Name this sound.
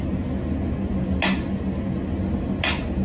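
metronome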